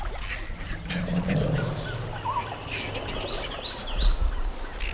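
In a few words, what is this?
birds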